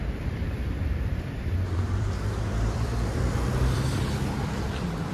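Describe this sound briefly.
City road traffic: cars driving past close by.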